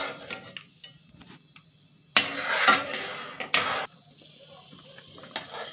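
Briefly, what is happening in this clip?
Rinsing bulgur in a metal pot.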